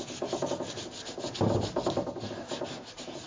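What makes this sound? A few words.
rag rubbing wood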